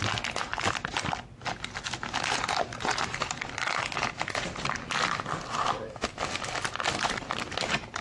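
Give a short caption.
Baseball card pack wrapper torn open by hand and crumpled.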